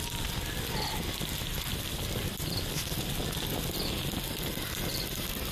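Wood campfire burning with soft crackling and scattered sharp pops, the loudest about two and a half seconds in. A short falling whine comes near the end.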